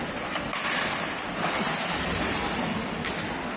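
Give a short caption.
Ice hockey in play: skates scraping across the ice, with frequent sharp clacks of sticks and puck.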